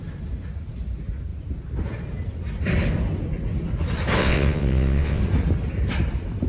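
CN train rolling past: a steady heavy low rumble, with louder rushes of noise coming and going every second or two.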